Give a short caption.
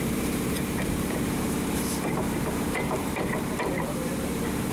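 Pneumatic wrench on a caliper bracket bolt running in short bursts.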